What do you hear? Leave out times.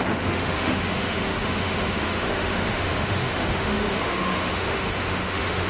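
Hitachi hydraulic excavator's diesel engine running steadily under load while it digs and swings, with scattered sharp clanks and scraping from the bucket in soil and rock.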